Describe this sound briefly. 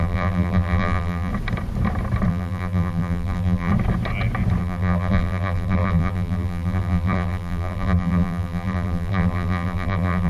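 Steady low rumble with a faint hum above it and scattered small clicks and rattles: the vibration and wind noise of a camera moving along a dirt forest path.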